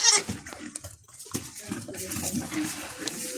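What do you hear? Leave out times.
Goats eating from a basin of chopped vegetable scraps and hay, with steady crunching and rustling as they nose through the bowl.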